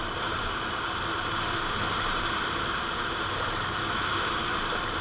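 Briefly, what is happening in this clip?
Honda Africa Twin motorcycle riding along a gravel track: a steady engine note under a constant rush of wind and road noise at the camera.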